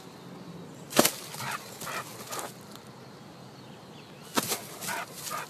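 Old Irish setter playing on dry leaf litter: a few short, sharp sounds, the loudest about a second in and another about four and a half seconds in, with smaller ones between.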